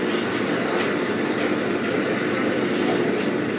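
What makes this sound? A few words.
background hum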